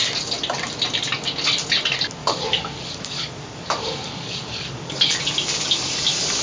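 Wok station at work: a metal ladle clinks repeatedly against a carbon-steel wok over a steady hiss of burner and sizzling oil. The hiss grows louder about five seconds in as the wok is tipped and drained.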